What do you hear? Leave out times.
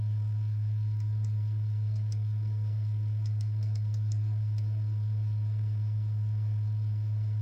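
Steady low electrical hum from a running YG300 mini LED projector, which the reviewer calls a bit of a hum. Faint quick clicks in short runs, like buttons pressed to step its brightness setting.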